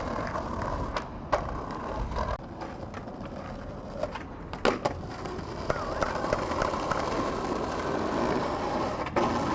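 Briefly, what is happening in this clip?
Skateboard wheels rolling over rough concrete, a steady grinding rumble, with a few sharp knocks of the board.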